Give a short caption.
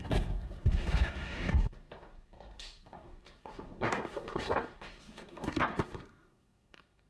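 Assorted handling noises: rustles, knocks and rubbing in irregular bursts. Later on, a sheet of paper rustles and a marker pen scratches across it, crossing out a written word.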